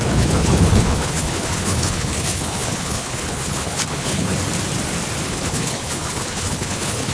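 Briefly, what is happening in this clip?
Steady rain with rolling thunder.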